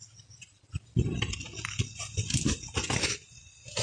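Irregular rustling and crackling, with sharp clicks, starting about a second in.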